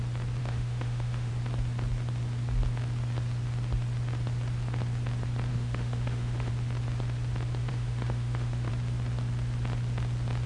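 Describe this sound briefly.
Steady hiss and low hum of an old film soundtrack, with faint scattered crackles; no distinct sound of the work on the wheel is heard.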